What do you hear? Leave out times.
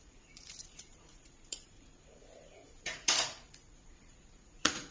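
Pestle pounding garlic cloves and green chillies in a green stone mortar, knocking stone on stone.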